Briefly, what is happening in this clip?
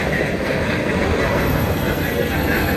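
Freight train of tank cars and covered hoppers rolling past at steady speed: a continuous rumble of steel wheels on rail.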